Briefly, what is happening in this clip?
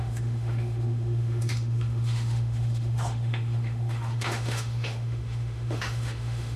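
Cardboard food box and its paper liner handled and rummaged through.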